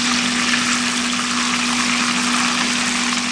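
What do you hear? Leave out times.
Chicken pieces deep-frying in a pot of hot oil: a steady, dense bubbling sizzle, with a steady low hum underneath.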